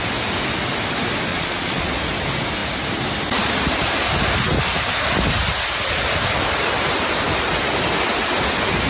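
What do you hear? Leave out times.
Steady rushing of a waterfall pouring into a rock pool.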